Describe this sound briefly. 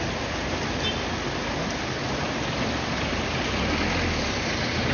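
Heavy tropical rain pouring onto a flooded paved road, a dense steady hiss of rainfall and splashing.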